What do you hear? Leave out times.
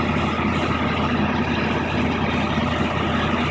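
Diesel engine of a long-reach demolition excavator running steadily.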